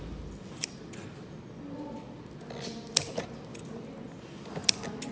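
Metal scissors snipping through rose petals: several short, sharp snips, the loudest about halfway through and again near the end.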